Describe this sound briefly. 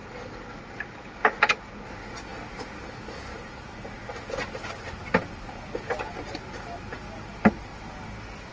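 Irregular sharp metallic clinks and knocks of a steel spoon against a stainless steel bowl as pizza filling is mixed, over a steady background hum.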